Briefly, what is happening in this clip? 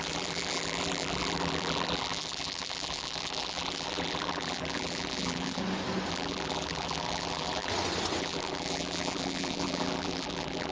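Tractors in a slow procession, vintage and modern, driving past one after another, their engines running steadily with the pitch and loudness shifting as each one passes.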